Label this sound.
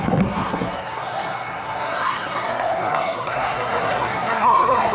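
crowd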